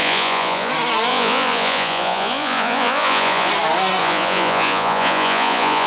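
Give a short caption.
Several large-scale RC off-road buggies racing together, their small two-stroke petrol engines revving up and down in overlapping, constantly changing whines.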